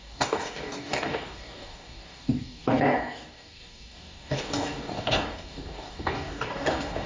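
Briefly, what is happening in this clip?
Small cured fiberglass squares being laid out and shuffled by hand on a wooden workbench: irregular knocks and light clatter with scraping between.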